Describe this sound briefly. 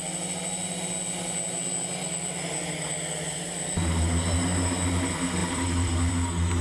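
Quadcopter's electric motors and propellers running, with a steady high whine.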